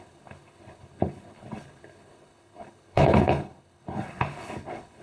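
Kitchen utensils knocking against a mixing bowl while buttercream is prepared: a few light taps, then a quick cluster of sharp knocks about two and a half seconds in, the loudest part, followed by softer knocks.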